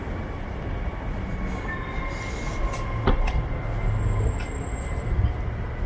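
City street traffic: a steady low rumble with a faint, thin, steady whine over it, and one sharp click about three and a half seconds in.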